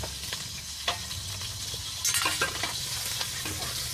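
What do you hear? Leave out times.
Chopped garlic and lemongrass frying in hot oil in an aluminium pot, sizzling, with a metal ladle stirring and clicking against the pot. A rapid run of sharp clicks comes first.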